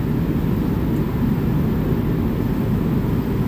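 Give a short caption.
Inside a Montreal metro Azur rubber-tyred train car running between stations: a steady low rumble.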